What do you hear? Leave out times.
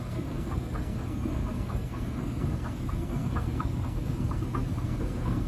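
Original 1960s Montgomery single-file escalator running under a rider: a steady low hum from the drive.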